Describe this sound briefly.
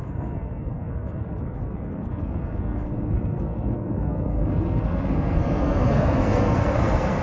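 Airbus A330 jet engines rumbling as the airliner moves along the runway.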